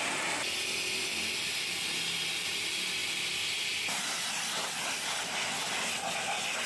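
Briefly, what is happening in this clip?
High-pressure washer jet hissing steadily as it sprays water onto a car's side panels, wheel arch and rear window, the tone of the hiss shifting abruptly a few times.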